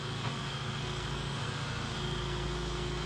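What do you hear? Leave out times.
Heavy work-vehicle engine running at a steady speed.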